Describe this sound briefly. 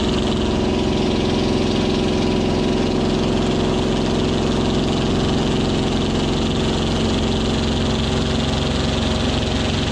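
Yak-3 fighter's piston engine and propeller running steadily at constant pitch, heard from inside the closed cockpit with a thick wash of air noise.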